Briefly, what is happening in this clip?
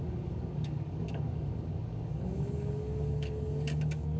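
Heavy loader's engine running under load while carrying a pickup truck on its forks.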